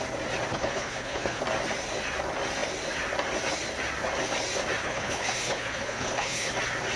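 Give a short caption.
Hand-cranked PrimoGraf drawing machine at work.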